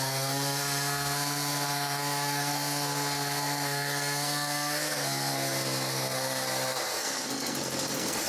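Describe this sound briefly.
Chainsaw cutting a slice off a chestnut trunk.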